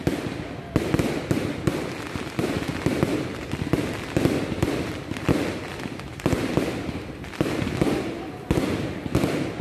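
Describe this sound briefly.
Fireworks display.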